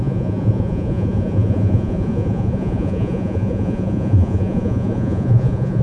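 Heavy truck's engine running steadily while driving, heard inside the cab as a loud low drone over road noise.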